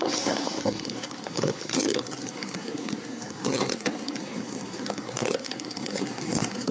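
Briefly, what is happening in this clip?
Irregular taps and crackles of raindrops landing close to the microphone, over faint voices in the background.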